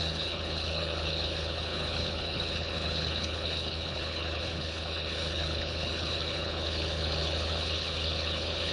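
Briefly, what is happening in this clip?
Diesel engines of large tractors working under load in the field.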